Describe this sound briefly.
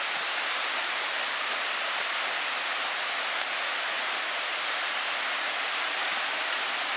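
Small forest waterfall: a steady, even rush of falling water.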